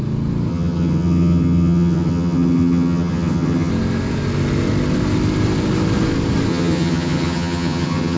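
Lexus IS F's 5.0-litre V8 at full throttle in third gear, its note climbing steadily in pitch toward redline through a muffler-delete exhaust, heard from inside the car. About seven seconds in the climb ends and a steady engine and road rumble carries on.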